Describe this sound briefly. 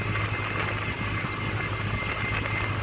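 Engine of a small vehicle running steadily on the move, with road and wind noise.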